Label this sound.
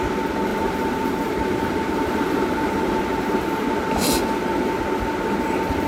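background noise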